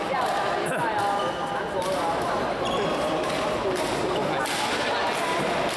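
Badminton rackets hitting shuttlecocks: several sharp strikes at irregular intervals, over voices chattering in a large hall.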